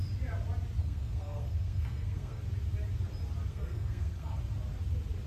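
Steady low rumble of an indoor shooting range's air handling, with faint muffled voices about half a second in; no shots are fired.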